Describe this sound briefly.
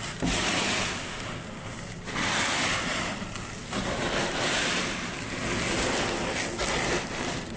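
A hand raking and stirring through a heap of small compound-feed pellets: the pellets rustle and swish in repeated surges.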